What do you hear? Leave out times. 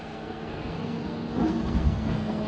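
Excavator's diesel engine and hydraulics working steadily, the pitch of the hum shifting as it comes under load, with a few heavy thumps as it digs out a beaver dam.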